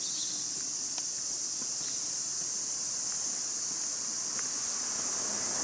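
Summer outdoor ambience dominated by a steady, high-pitched insect drone, with a few faint ticks. A low rumble grows near the end.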